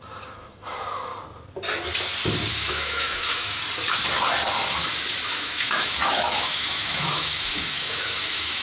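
Heavy breathing, then a bathroom tap turned on about two seconds in, running steadily into a sink, with a few splashes.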